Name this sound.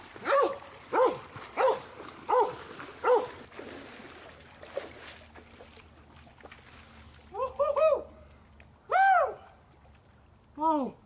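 dog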